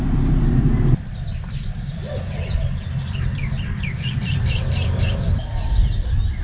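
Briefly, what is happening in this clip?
Many birds chirping and calling in short, high, rapid notes.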